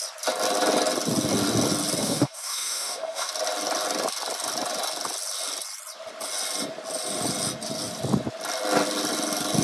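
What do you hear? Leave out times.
Steel turning tool cutting into a wooden blank spinning on a wood lathe: a continuous rough scraping, broken again and again by short gaps as the tool eases off the wood, over a faint steady hum.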